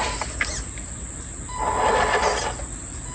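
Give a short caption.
The electric motor and gears of a radio-controlled Toyota pickup truck whine in short bursts as it crawls through shallow creek water.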